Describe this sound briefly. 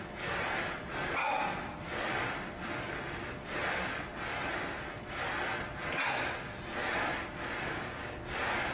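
A man breathing hard and rhythmically through a set of barbell bent-over rows.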